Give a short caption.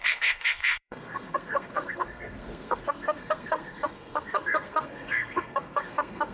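Bird calls in three abruptly cut sections. First a flock of flamingos honking, goose-like and overlapping.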